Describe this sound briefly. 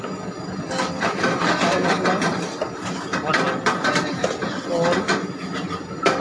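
Irregular clatter and knocks of kitchen utensils and dishes over a steady low hum.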